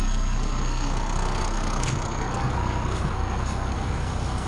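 Bus engine idling with a steady low rumble that drops in level about two seconds in.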